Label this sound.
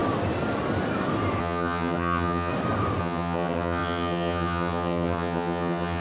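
insect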